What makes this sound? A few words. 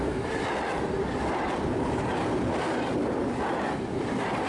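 freight train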